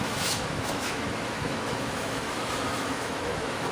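Steady hum of a running fan, with a brief faint scrape about half a second in.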